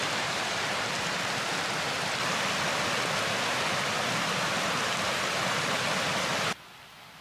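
Rushing mountain creek tumbling over rocks, a steady wash of water that cuts off suddenly about six and a half seconds in, leaving a much quieter background.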